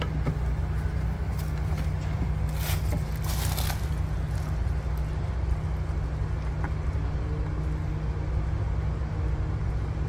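Plastic beehive frames being handled and pushed together in a wooden hive box, with a few scrapes and knocks about three to four seconds in, over a steady low hum.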